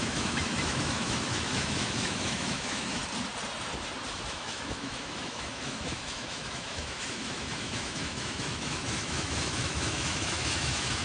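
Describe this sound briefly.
Freight train wagons (tank cars, covered hoppers and open gondolas) rolling past close by, a steady rumble with the rhythmic clickety-clack of their wheels over the rail joints.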